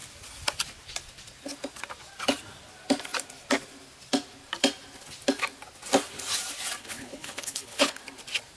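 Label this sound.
knocking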